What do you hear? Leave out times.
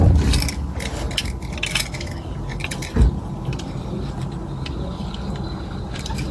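Rustling, clicks and small knocks of clothing and small items being handled inside a car.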